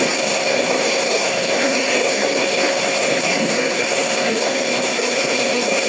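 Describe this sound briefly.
Steady mechanical whir of an electric motor, like a fan or small appliance, with a thin high whine over it and no change in level.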